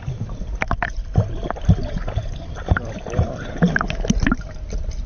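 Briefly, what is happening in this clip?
Pool water sloshing and gurgling around a camera held at the surface as a dog swims and paddles, with irregular splashes and pops, the sound going muffled whenever the camera dips under.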